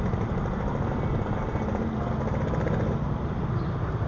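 Motorcycles riding at low speed: a steady engine drone mixed with road and wind noise.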